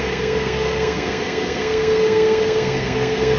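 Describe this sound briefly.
Christ Aquatus Prime rollover car wash gantry running: a steady machine whine over an even hiss.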